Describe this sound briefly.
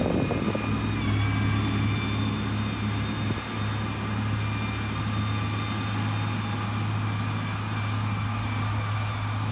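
XCMG motor grader's diesel engine working.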